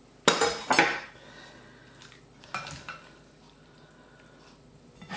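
Serving spoons clinking and clattering against a ceramic plate and dish as food is served. Two sharp knocks come about half a second apart near the start, a few lighter clinks follow around two and a half seconds in, and a longer clatter comes near the end.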